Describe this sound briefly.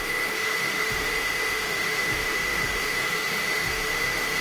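Elegoo FDM 3D printer running mid-print: a steady whir from its cooling fans with a constant high whine over it.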